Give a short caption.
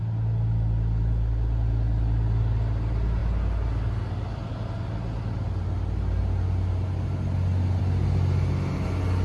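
Taiwan Railways DR3100 diesel multiple unit pulling out of the platform: its underfloor diesel engines run with a loud low drone, under the steady rumble and rush of the cars rolling over the rails.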